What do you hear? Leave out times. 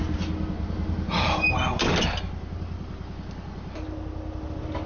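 Can-Am Defender HD10 side-by-side's engine running low and steady.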